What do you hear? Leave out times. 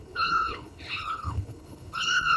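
Two-week-old kittens mewing.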